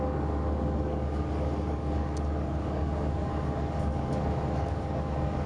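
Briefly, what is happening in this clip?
Cummins ISL9 diesel engine and Allison transmission of a 2011 New Flyer XD40 transit bus running steadily at highway speed, heard from inside the passenger cabin with road noise.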